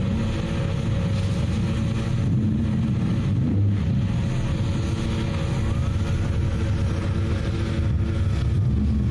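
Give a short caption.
Parked fire truck's engine running at a steady low drone, driving its pump while the hose is in use.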